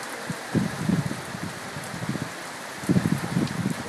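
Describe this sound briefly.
Steady rain falling on trees and bush, an even hiss.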